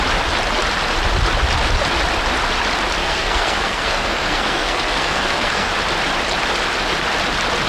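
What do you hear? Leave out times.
Shallow creek running over rocks: a steady, even rush of flowing water.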